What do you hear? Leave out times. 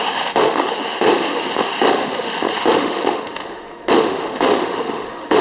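A 120-shot compound fireworks cake with 31 mm and 25 mm tubes firing in a rapid run of shots.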